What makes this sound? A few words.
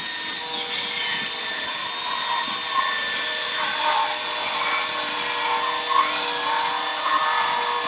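power tool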